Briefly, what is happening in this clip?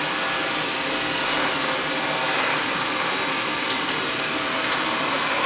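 Xiaomi Mi robot vacuum running steadily on a hard laminate floor, a continuous whirr of its suction and brushes as it cleans.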